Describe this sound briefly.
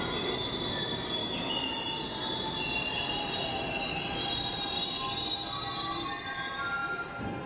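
R68A subway train running into an underground station.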